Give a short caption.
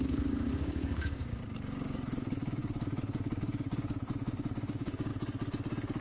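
Enduro dirt bike engine running steadily under load on a rough trail.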